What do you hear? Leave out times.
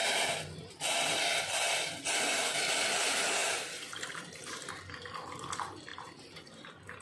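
Lemongrass kehwa poured from a steel pot through a plastic tea strainer into a mug.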